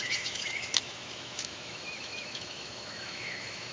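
Rural outdoor ambience: songbirds chirping, then a steady high insect trill that sets in after about a second. A single sharp click about a second in is the loudest sound.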